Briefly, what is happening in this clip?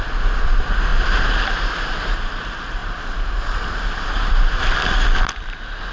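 Continuous whitewater rapids rushing and surging around a kayak heard up close, with paddle strokes splashing and wind rumbling on the microphone.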